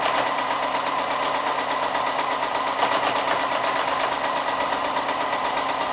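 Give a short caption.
Sewing machine running at a steady speed, stitching a straight line of machine quilting through the layers of a quilt, with a rapid, even rhythm of stitches.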